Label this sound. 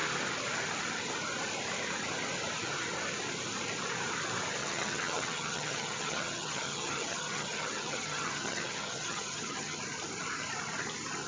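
floodwater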